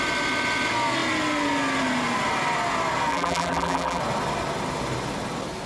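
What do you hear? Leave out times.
Warner & Swasey 3A turret lathe's spindle drive running at speed.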